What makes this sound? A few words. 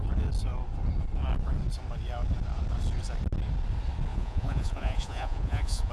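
vehicle traffic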